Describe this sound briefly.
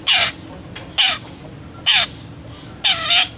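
Long-tailed shrike singing.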